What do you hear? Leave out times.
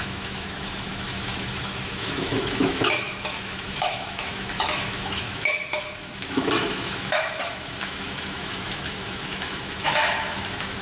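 Metal spatula scraping and stirring shrimp, chicken and egg around a sizzling aluminium wok.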